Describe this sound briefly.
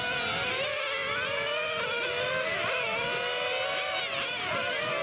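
Several 1/10-scale nitro touring cars racing, the high-pitched buzz of their small glow engines overlapping. Their many pitches keep rising and falling as the cars accelerate and brake through the corners.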